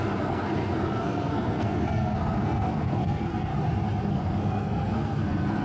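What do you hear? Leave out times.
Steady roar of a propane burner under a large crawfish boil pot at a rolling boil.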